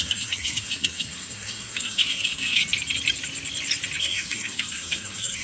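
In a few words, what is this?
insects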